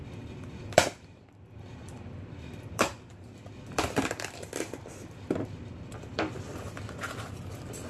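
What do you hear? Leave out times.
Unpacking a cardboard shipping box.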